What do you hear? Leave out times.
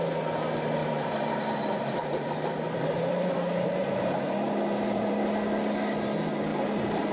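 Radio-controlled crawler bulldozer driving on its tracks: a steady machine drone with a hum that wavers slightly in pitch.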